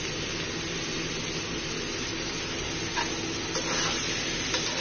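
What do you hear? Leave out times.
A potol, brinjal and egg chorchori, cooked down dry, sizzling steadily in a kadai on the stove.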